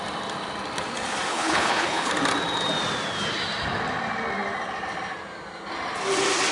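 Radio-controlled model construction vehicles, a tipper truck and a wheel loader, running in a sandpit: a steady motor noise, a faint whine that falls in pitch over a couple of seconds, and a short hiss about six and a half seconds in.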